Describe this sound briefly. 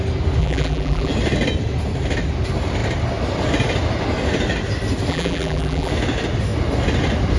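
Double-stack intermodal container train of well cars rolling past close by, loud and steady: a continuous rumble of the cars with rapid, repeated clicking and clatter of the wheels on the rails.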